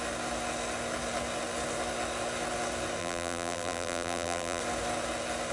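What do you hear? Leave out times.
Electric stand mixer running steadily while beating chocolate cake batter, a motor hum with a whir.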